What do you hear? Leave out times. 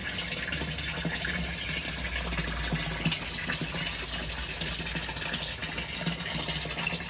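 Pond fountain jet splashing back onto the surface of a koi pond: a steady, unbroken patter and splash of falling water.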